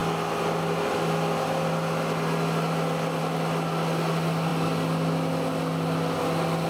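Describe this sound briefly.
New Holland self-propelled grape harvester running, a steady loud machine drone with a low hum that pulses on and off irregularly. It drives out of the vine row and passes close by.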